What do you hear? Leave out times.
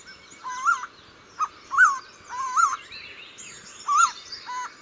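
Forest birdsong: one bird repeating short, clear whistled notes in groups of two or three, with fainter high chirps and twitters from other birds.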